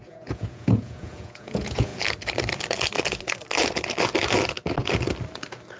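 Foil wrapper of an Upper Deck hockey card pack crinkling and tearing as it is opened: a sharp click about a second in, then dense crackling for about three seconds.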